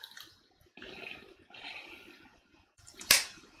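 A tobacco pipe being lit: a series of soft breathy puffs as the lighter flame is drawn down into the bowl, then a single sharp click about three seconds in.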